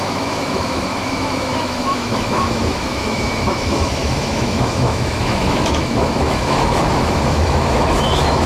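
Tram running along the rails, with a continuous rumble of wheels and track that grows louder and deeper in the second half. There are a few faint clicks a little after five and a half seconds in.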